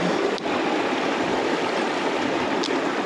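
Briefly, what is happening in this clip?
Small mountain stream running steadily.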